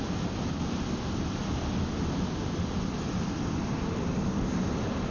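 Passenger train coaches rolling past along the platform: a steady, loud rumble of wheels on the rails.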